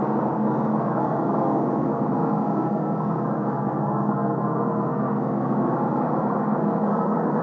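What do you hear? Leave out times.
Gong played in reverse: a dense, sustained wash of many overtones at a steady level, strongest in a low hum.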